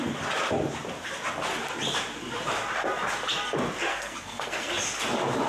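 Room noise in a meeting hall: indistinct voices and a few scattered knocks and shuffles.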